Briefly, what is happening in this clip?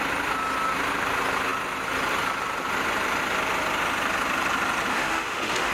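Diesel engines of a wheeled rail excavator and an articulated dump truck running steadily.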